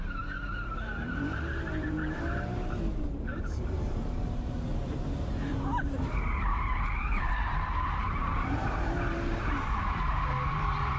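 Drift car's engine revving up and down with its tyres squealing as the car slides sideways, heard from inside the cabin. The squeal gets louder from about halfway through.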